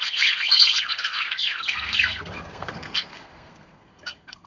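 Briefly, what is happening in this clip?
Show budgerigars chattering and warbling.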